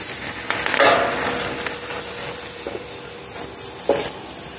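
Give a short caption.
Packing tape and bubble wrap being torn and crumpled by hand: irregular rips and crinkles as a wrapped parcel is opened.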